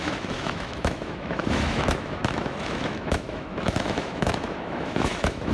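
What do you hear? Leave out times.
Fireworks and firecrackers going off in many places at once: a dense, unbroken barrage of bangs and crackles with no let-up.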